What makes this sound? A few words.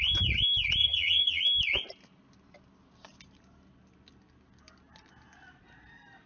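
car alarm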